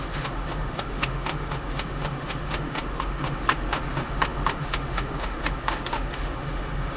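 Tarot deck being shuffled by hand: a quick, irregular run of light card clicks and flicks, about four a second.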